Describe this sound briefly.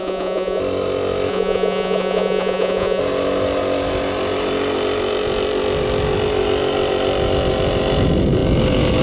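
Align T-Rex 450 Pro electric RC helicopter in a scale EC135 fuselage flying: the steady whine of its motor and gears with the buzz of the main rotor, the pitch rising and falling as it manoeuvres.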